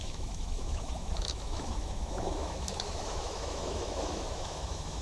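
Sea water lapping against the hull of a small wooden boat, over a steady low rumble. Two faint sharp clicks come about one and two and a half seconds in.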